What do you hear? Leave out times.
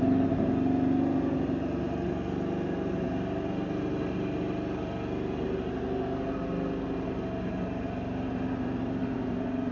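2009 Harley-Davidson XR1200's air-cooled V-twin starting up and settling into a steady idle.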